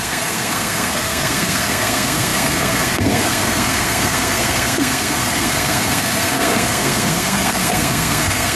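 Small waterfall pouring steadily into a pool, with a single sharp pop about three seconds in as a balloon bursts, and a few fainter knocks afterwards.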